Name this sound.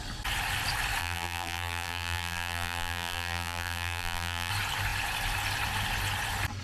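simmering sauce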